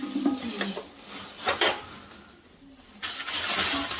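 An electric contact grill and its metal cooking plates being handled: one sharp clack about two seconds in, then crinkling plastic wrapping from about three seconds in.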